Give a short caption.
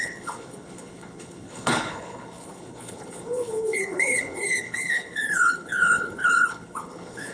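Miniature schnauzer puppies whimpering.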